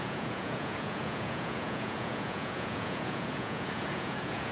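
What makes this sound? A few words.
water cascade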